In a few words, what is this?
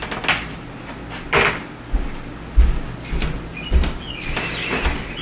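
eating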